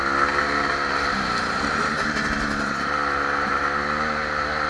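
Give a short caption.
Honda CRF150R dirt bike's four-stroke single-cylinder engine running under way, its pitch climbing and falling back several times as the rider accelerates and shifts.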